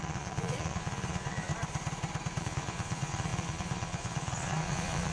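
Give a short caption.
Yamaha 450R ATV's single-cylinder four-stroke engine idling with a steady pulse.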